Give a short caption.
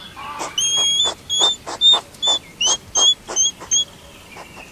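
Animal calls.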